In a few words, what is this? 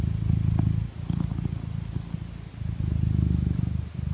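cat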